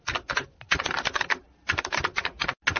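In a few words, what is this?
typewriter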